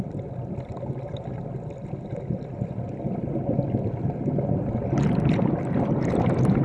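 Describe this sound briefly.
Churning, bubbling water heard underwater.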